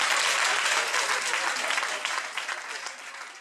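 Audience applauding: dense hand-clapping that fades steadily and cuts off abruptly near the end.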